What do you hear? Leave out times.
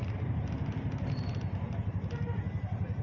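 Auto rickshaw engine running steadily underneath the ride, its level rising and falling a little with the throttle.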